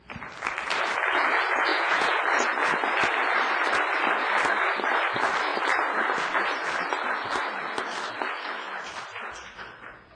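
Audience applauding, building quickly about half a second in, holding steady, then tapering off over the last couple of seconds.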